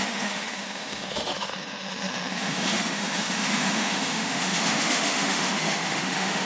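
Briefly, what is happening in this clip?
Rolling-highway freight train, led by ÖBB class 1116 electric locomotives, passing close by.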